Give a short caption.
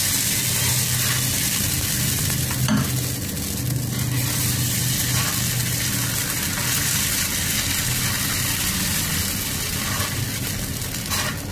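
Jaggery-and-flour poora batter sizzling steadily on a hot nonstick tawa.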